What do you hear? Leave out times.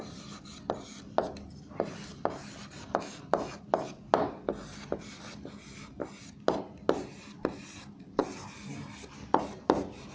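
Handwriting on a hard surface.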